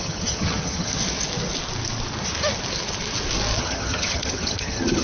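Whole pig roasting on a spit over a charcoal fire: fat and skin crackling and spitting in light irregular ticks, with two sharp pops close together near the end.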